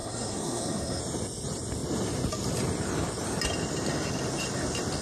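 BRS ultralight canister stove burning on a gas cartridge: the steady rushing hiss of the flame, starting as it is lit. About three seconds in, a single light metal clink as the frying pan is set on the stove's supports.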